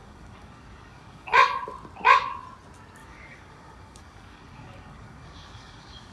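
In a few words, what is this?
dog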